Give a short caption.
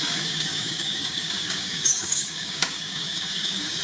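Steady high-pitched drone of insects.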